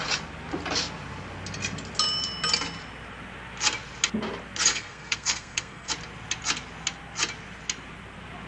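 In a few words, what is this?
payphone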